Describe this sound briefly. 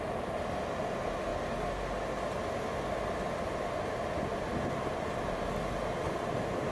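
Steady mechanical drone of the ferry's engines, with a rough low rumble underneath.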